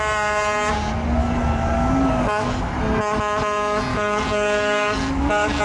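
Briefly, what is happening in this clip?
Vehicle horns, including a truck air horn, honking in repeated blasts over passing traffic.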